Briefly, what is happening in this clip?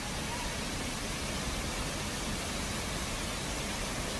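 Athirappilly Falls in heavy flood flow.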